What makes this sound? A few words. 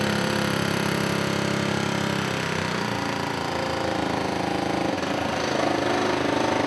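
machine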